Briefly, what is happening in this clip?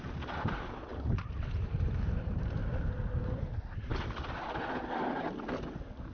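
Mountain bike riding down a dusty dirt singletrack: wind buffeting the microphone over the rumble of tyres on dirt and rock, with the bike rattling and knocking sharply over bumps.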